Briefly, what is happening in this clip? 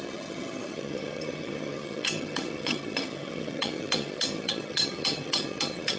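Hand hammer striking red-hot mild steel on an anvil and a cone mandrel, in several runs of quick blows with short pauses between, the steel and anvil ringing with each blow as the ring of a bottle opener is shaped.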